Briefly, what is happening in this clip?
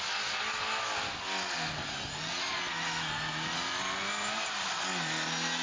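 Classic Mini rally car's A-series four-cylinder engine driven hard towards and past the camera, its note climbing and dropping several times.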